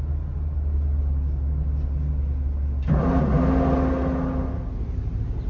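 A yacht's bow thruster runs in one burst of about a second and a half, starting suddenly about two and a half seconds in: a whine over a rushing hiss, over the low steady hum of the idling engines.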